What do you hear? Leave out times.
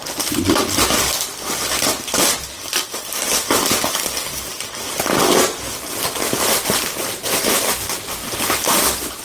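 Clear plastic wrapping crinkling and crackling as it is pulled and peeled off a small package by hand, in irregular bursts with a few louder crunches.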